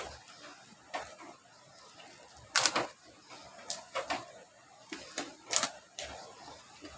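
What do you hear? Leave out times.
A metal spoon clinking and scraping against a plate while someone eats: a dozen or so light, sharp clicks at irregular spacing.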